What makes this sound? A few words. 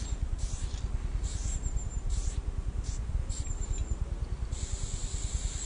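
spray can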